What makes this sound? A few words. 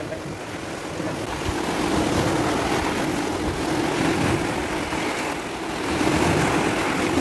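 ocean waves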